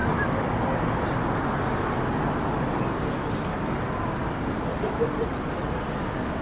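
Steady city ambience over a railway station: a low, even rumble of distant traffic with faint voices, and a short faint squeak about four and a half seconds in.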